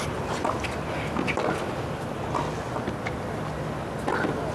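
A tennis rally on a hard court: about half a dozen sharp pops, roughly a second apart, as rackets strike the ball and it bounces.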